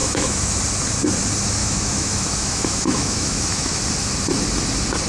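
A blue Geysir Kaliber C firework burning with a steady hiss, broken by a handful of sharp crackles and pops at irregular times, the loudest about three seconds in.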